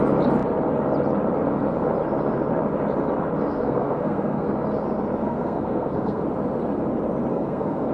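Distant helicopter hovering, a steady drone of engine and rotor.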